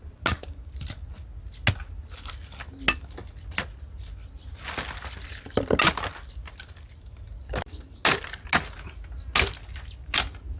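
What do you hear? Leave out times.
Dry sticks and branches cracking, snapping and rustling as they are pulled from a pile of brushwood.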